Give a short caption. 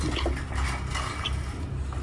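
Water being poured from a plastic bottle into the drinking bowl of a birdcage, a splashing trickle with a few light clicks, over a steady low rumble.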